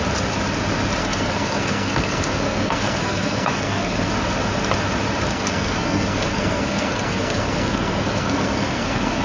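Ham and cheese omelette sizzling steadily in a non-stick frying pan, with a few sharp clicks of a plastic spatula against the pan, the two loudest about 2.6 and 3.6 seconds in.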